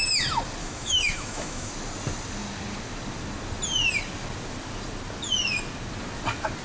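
Tapir whistling: a series of about six high, thin whistles, each falling sharply in pitch, with the loudest ones coming close together near the end.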